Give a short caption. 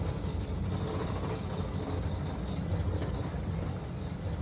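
Small engine of a monorail car running steadily with a low rumble as the car travels along a steep, winding track.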